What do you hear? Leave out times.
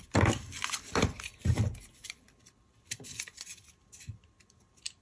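Hard plastic coin capsules being pried at with a thin metal tool and handled.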